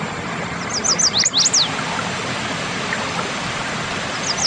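A bird calling in two quick runs of high, sharp sweeping notes, about a second in and again near the end, over the steady rush of river water; a single short click between the first run's notes.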